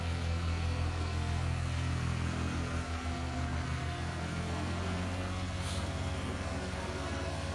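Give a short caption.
Demtec potting machine and buffertable conveyor line running with a steady low machine hum.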